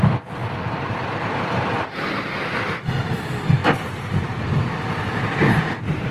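Diesel coach bus running as it pulls away from the stop and drives off, a steady engine rumble with tyre and road noise, broken a few times by abrupt cuts.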